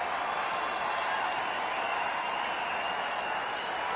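Ballpark crowd applauding a home run: a steady wash of clapping and crowd voices.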